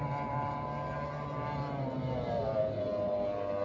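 F1 racing powerboat's outboard engine running flat out as the boat passes, its pitch dropping about two and a half seconds in as it goes by.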